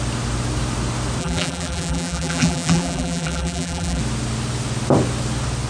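Hand screwdriver and small screws clicking lightly against a drone battery's power adapter while the screws are driven in: a pair of clicks about two and a half seconds in and a duller knock near the end, over a steady low hum.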